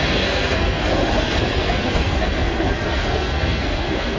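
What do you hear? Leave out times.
Freight train cars rolling steadily past, steel wheels running on the rails as tank cars, covered hoppers and boxcars go by.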